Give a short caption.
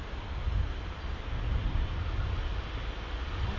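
Double-deck Intercity train approaching along the line, a steady low rumble that slowly grows, mixed with wind rumbling on the microphone.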